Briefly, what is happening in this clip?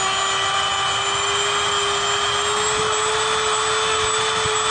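Hand sanding a Damascus steel knife blade with sandpaper, in quick rhythmic rubbing strokes.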